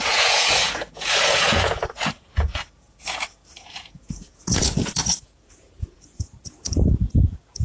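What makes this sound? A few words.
rice pouring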